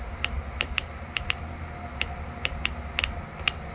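Sharp spark snaps at uneven intervals, about three a second, from an outboard ignition test rig: a known-good Mercury switch box and coil firing across a spark tester, showing the switch box and coil make spark.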